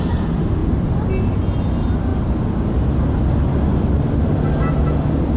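Semi-truck diesel engine idling: a steady low rumble.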